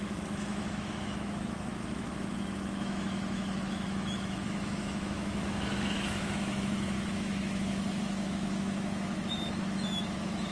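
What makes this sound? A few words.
truck engine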